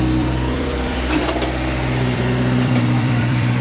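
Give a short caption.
Kobelco mini excavator's diesel engine running steadily while it digs, with scattered sharp knocks and scrapes as the bucket hits stones in hard, clumped soil.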